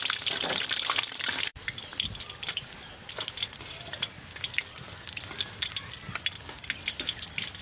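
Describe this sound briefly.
Battered pumpkin flowers deep-frying in a wok of hot oil: a dense crackle of sizzling.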